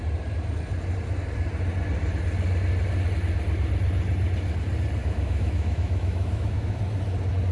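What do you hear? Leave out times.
Union Pacific diesel-electric locomotives under power, pulling a double-stack container train away from a stop, with a heavy, steady low engine drone as the units roll past.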